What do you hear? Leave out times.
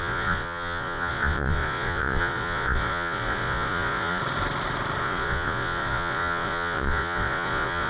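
1990s Manco Streaker minibike's small engine running at a steady pace on a rough dirt road.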